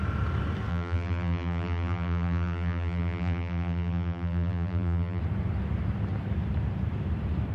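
Passenger cruise boat's engine running at its berth, a steady low rumble, with faint voices in the background.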